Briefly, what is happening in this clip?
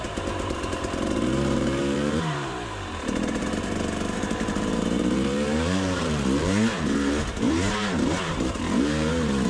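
Enduro motorcycle engine revving in repeated throttle bursts, rising and falling sharply with steadier running between, as the bike claws its way up a rocky creek bed.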